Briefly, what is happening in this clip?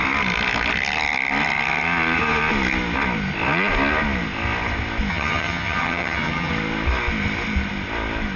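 Motocross dirt bike engine revving up and down over and over as it is ridden round the track, with wind rumble on the microphone.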